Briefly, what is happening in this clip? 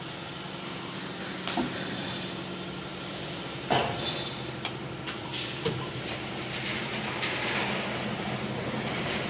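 Woodworking edge sanding machine running: a steady motor hum under a hissing whir, with a few sharp knocks.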